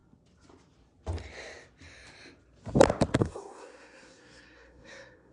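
A dull thump, then about a second and a half later a quick, loud clatter of several sharp knocks, with faint breaths between.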